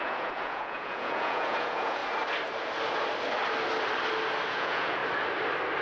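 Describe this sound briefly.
Airbus A340-600 jet engines on the landing rollout just after touchdown.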